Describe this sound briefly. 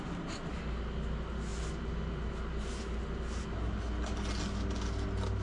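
Fiberglass cloth and balsa core being handled and cut with a utility knife.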